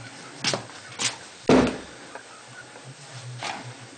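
A few short knocks and bumps, the loudest a sharp thump a little before halfway through that dies away quickly.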